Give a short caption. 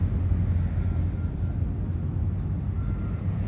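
Steady low rumble of an electric commuter train approaching in the distance, blended with background city traffic.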